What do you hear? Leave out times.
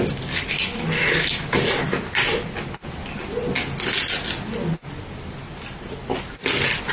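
Close-miked eating: biting into and chewing herb-crusted meat on the bone and roast potato, with irregular crunchy, crackly bites and wet chewing, a few bites louder than the rest.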